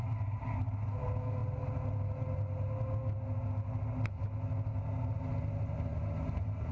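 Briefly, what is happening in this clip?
Race truck engine heard from inside the cockpit, running hard under racing load.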